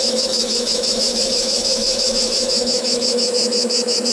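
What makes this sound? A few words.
cricket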